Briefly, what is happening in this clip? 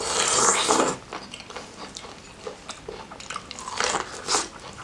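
A person eating saucy seafood and corn close to the microphone.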